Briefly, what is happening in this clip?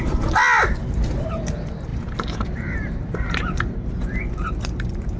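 House crows calling while they feed.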